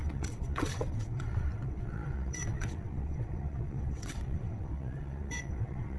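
Short, high beeps from a Feiyu Vlog Pocket 2 smartphone gimbal, about every three seconds, with clicks and knocks from handling as the phone is adjusted in its clamp, the loudest about half a second in, over a steady low hum.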